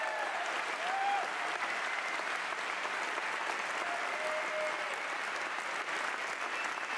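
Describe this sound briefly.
Large audience applauding steadily, with a few voices calling out over the clapping.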